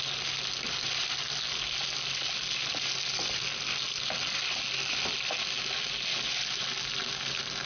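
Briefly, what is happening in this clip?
Rice and vermicelli sizzling in olive oil in a frying pan as they are stirred with a wooden spoon, with a few sharp clicks of the spoon against the pan.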